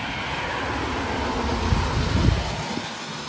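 A 2000 Toyota Sienna minivan, with its 3.0-litre V6, driving past. The engine and tyre noise grows louder to a peak a little under two and a half seconds in, then fades as the van moves away.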